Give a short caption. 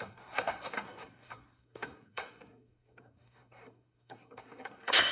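Irregular metallic clicks, taps and scrapes as a carbide-tipped metal-cutting saw blade and its arbor washer are handled and fitted onto a miter saw's arbor.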